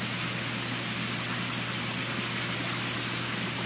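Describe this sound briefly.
Steady hiss of water in the culture tanks, with a low pump hum underneath.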